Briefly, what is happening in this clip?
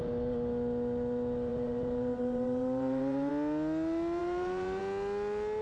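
Suzuki GSX-R1000 inline-four through dual Akrapovic silencers, running at steady road speed.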